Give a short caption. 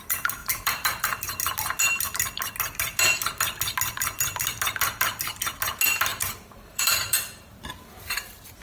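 A fork beating a raw egg in a small ceramic dish.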